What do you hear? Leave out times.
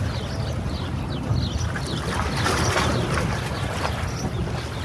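Harbour ambience: a steady low rumble.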